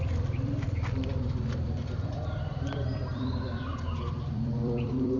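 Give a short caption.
Puppies growling as they play-fight over a rubber flip-flop, with light clicks of teeth and claws on the tiles.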